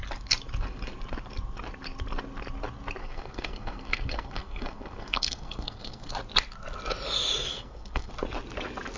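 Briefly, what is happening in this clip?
Close-miked chewing and biting of cooked octopus tentacles in spicy sauce, with many small mouth clicks and smacks.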